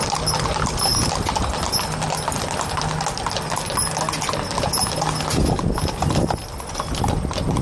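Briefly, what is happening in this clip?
Horses' hooves clip-clopping on pavement as a string of horse-drawn covered wagons and riders passes, with the wagons' wheels rolling along the road. The steps come thick and irregular from several horses at once.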